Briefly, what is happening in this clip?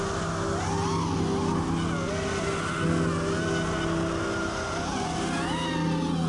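Brushless motors and propellers of a 5-inch FPV freestyle quadcopter (TBS Steele Silk motors, 5-inch three-blade props) whining, the pitch rising and falling continuously with the throttle.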